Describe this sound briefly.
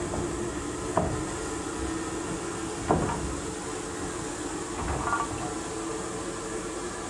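Steam locomotive hissing steadily, with a few short knocks and clanks.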